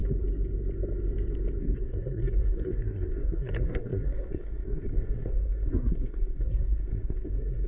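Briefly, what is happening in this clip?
Steady muffled underwater rumble picked up through a camera's waterproof housing, with faint scattered clicks throughout.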